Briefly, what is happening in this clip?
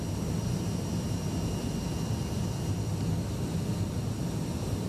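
Steady cabin noise of a jet airliner on approach.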